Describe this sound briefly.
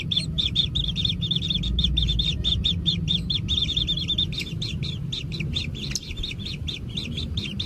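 White-throated kingfisher nestlings begging.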